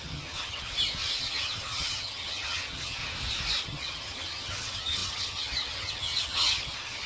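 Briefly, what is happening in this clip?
A large flock of rose-ringed parakeets screeching and chattering: a dense, unbroken din of many shrill overlapping calls, with a low rumble underneath.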